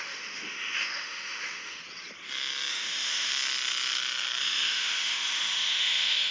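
A steady hiss, then about two and a half seconds in a louder, steady small engine running, heard with the custom paddle-tired three-wheeler.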